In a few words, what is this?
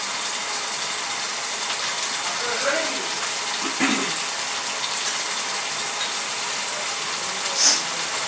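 cooking food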